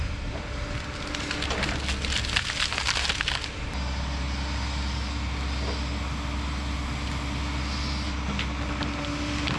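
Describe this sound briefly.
Kobelco SK210 excavator's diesel engine running steadily while wood cracks and splinters several times as trees and brush are broken and torn out.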